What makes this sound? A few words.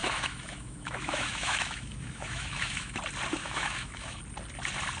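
footsteps in water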